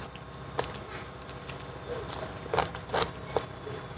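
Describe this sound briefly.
Close-up mouth sounds of a person eating rice and pig trotter by hand: chewing and lip smacking, with irregular wet clicks.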